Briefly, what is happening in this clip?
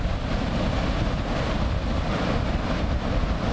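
Ocean surf breaking on a beach, heard through heavy wind noise buffeting the microphone: a steady, loud rush with no distinct events.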